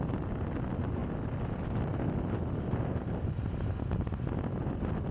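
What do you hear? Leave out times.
Motorcycle riding at speed: steady wind buffeting the microphone over the bike's running engine and road noise.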